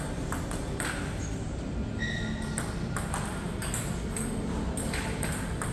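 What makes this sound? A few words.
table tennis ball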